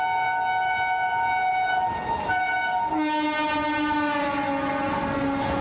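Indian Railways electric locomotive sounding its horn in one long held chord as it runs through the station at full speed. About three seconds in, the chord drops in pitch as the engine passes. Near the end the horn fades into the rising clatter of freight wagons on the rails.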